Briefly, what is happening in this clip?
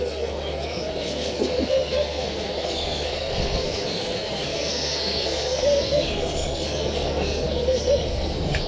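A dense chorus of many small birds chirping and twittering.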